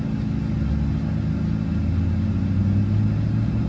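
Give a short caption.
Vehicle engine and road noise heard from inside the cabin while driving.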